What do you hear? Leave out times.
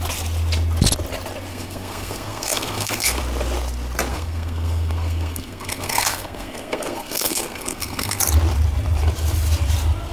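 Crisp pani puri (golgappa) shells crunching as they are bitten, with chewing between bites.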